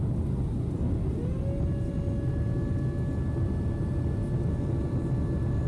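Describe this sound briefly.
Loud, steady cabin rumble of a Boeing 767 airliner on its landing approach.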